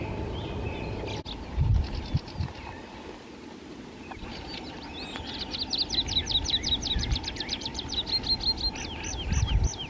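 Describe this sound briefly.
Steady background noise with scattered faint bird chirps and a few low thumps.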